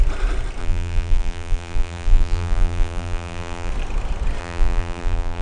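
Steady low rumble of wind buffeting the microphone while riding a gravel bike, mixed with the bike's rolling noise.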